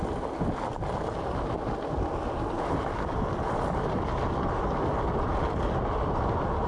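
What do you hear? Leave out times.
Wind rushing over the microphone and tyres rolling on a gravel trail as an e-bike runs downhill at speed.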